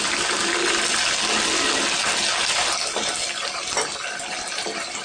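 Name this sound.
frying oil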